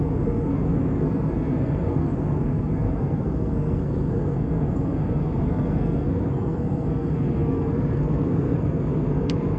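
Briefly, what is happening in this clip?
Steady cabin noise of a jet airliner in flight: a low, even rush of engines and airflow with a steady hum.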